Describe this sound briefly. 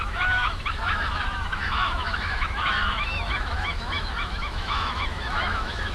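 A large flock of birds calling continuously in a dense, overlapping chorus.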